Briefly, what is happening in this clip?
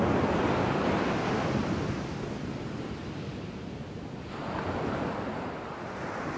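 Small sea waves breaking and washing up a sandy beach.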